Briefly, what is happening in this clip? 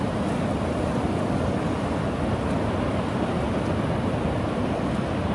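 Ocean surf washing onto a beach, a steady, even rush with no distinct breaks, mixed with wind on the microphone.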